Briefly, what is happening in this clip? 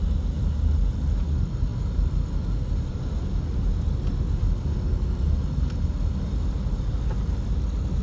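Steady low rumble of a moving car heard from inside the cabin.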